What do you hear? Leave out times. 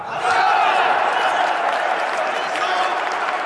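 Indoor futsal match sound: ball kicks and thuds on the court under voices in a large hall.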